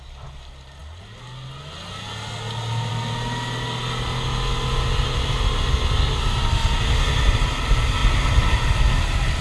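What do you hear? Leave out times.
Speedboat outboard motor speeding up.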